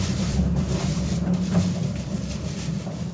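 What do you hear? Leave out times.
Thin plastic film bag crinkling and rustling as it is handled and pushed through a plastic bin cassette.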